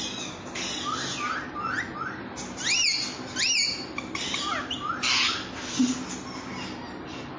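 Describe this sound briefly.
Green pied parrot calling: a run of short rising chirps.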